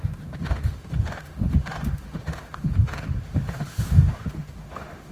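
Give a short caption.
A horse cantering on sand arena footing, its hooves landing as repeated dull, muffled thuds in an uneven rolling rhythm.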